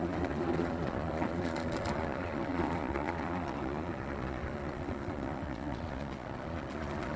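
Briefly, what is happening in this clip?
Model trains running on a layout: a steady mechanical rumble with scattered light clicks.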